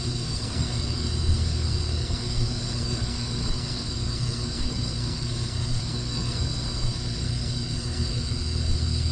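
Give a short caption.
Record player switched on with a sharp click.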